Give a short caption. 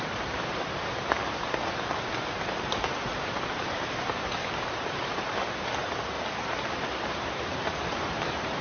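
Light rain falling steadily, with scattered individual drops ticking on nearby surfaces.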